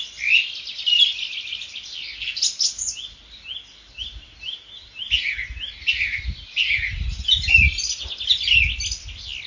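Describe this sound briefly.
Several songbirds singing at once: overlapping chirps, whistles and rapid trills that go on without a break.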